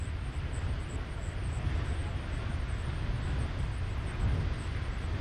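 Beehive Geyser erupting: its water jet gives a steady rushing noise, under a heavy, unevenly pulsing low rumble of wind buffeting the microphone.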